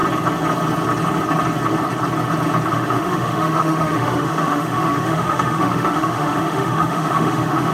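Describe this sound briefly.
Steady whirring hum of a running machine, even in level throughout.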